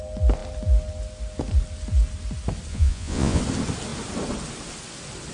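Soundtrack of low, heartbeat-like thumps under a held tone for about three seconds, then a thunder rumble over falling rain that swells and fades away.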